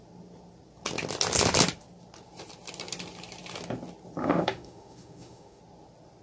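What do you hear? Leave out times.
A tarot deck being handled and shuffled.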